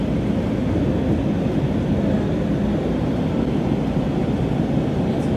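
Light-rail train running at speed, heard from inside the car: a steady low rumble with no breaks.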